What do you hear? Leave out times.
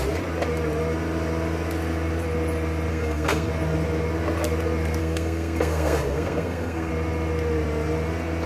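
Prosilva S4 harvester's diesel engine running steadily under load while the crane and Waratah harvester head work a tree. A few short sharp cracks are heard.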